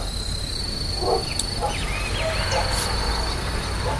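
An insect's steady, high trill, with short bird chirps over it and a low background rumble.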